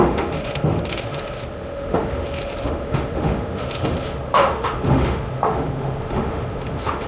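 Corrugated iron roofing sheets being handled: scattered metal knocks and clanks with short scraping rasps, the loudest clank a little past halfway. A faint steady tone runs beneath and stops at about the same moment.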